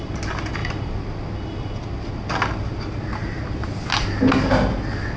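Clear plastic blister tray of an M.2 SSD being handled: a few scattered plastic clicks and crackles, the sharpest about four seconds in, over a steady low hum.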